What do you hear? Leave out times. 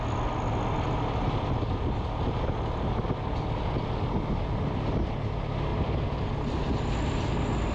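Motorbike riding along.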